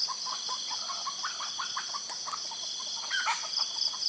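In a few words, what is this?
junglefowl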